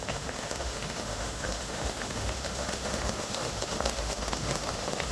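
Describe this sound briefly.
Frog-and-eggplant stew simmering in a steel wok: a steady bubbling and crackling of the sauce, with a few short low pops.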